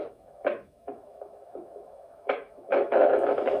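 Portable 8 MHz vascular Doppler (Edan SonoTrax) turned up to full volume, its speaker giving a steady low hum with short scratchy whooshes as the gelled probe is handled, then a longer, louder rush in the second half. The probe is not yet over an artery, so this is noise rather than a pulse.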